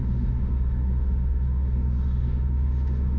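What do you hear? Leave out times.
Cabin noise inside an Airbus A321neo taxiing: a steady, loud low drone from the engines at taxi power, with a constant whine over it and no spool-up.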